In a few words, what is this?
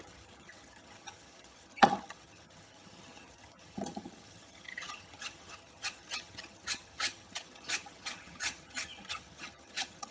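knife scraping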